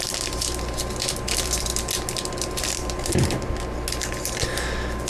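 Foil trading-card pack wrapper crinkling as it is handled and turned over in the hands, a run of scattered small crackles, with one soft knock about three seconds in.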